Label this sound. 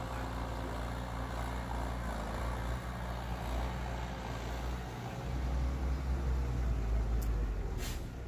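diesel engine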